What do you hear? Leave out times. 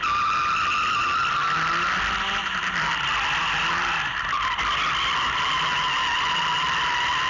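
Westfield sports car's engine revving hard, climbing and falling in pitch over and over with brief breaks at gear changes, with tyre squeal as the car is flung through the autotest turns.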